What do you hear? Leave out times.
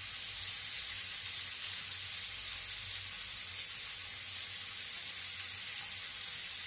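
Beef ribs and sliced white onion frying in hot oil in a pan, a steady high sizzle.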